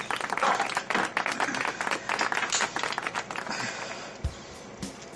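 A metal spoon clicking and scraping rapidly against a small tin and a ceramic bowl as food is scooped out. The clatter eases off after about three and a half seconds, and a few soft low knocks follow near the end.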